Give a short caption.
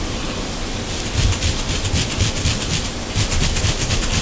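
Rapid scratching strokes on a dandruff-flaked scalp through short coily hair, loosening the flakes.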